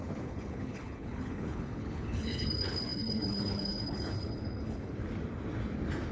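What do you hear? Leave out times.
Double-stack intermodal container well cars rolling slowly past on yard track, with a steady rumble of steel wheels on rail that swells and fades.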